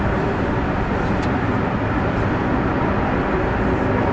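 Steady low noise inside a Hungerburg funicular cabin, even throughout with no distinct knocks or tones.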